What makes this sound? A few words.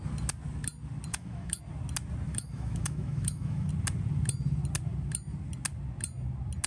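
lighter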